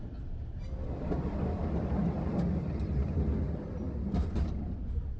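Funicular cable car running down its track, the wheels rumbling and clattering on the rails, with two sharp clunks about four seconds in as it comes into the lower station.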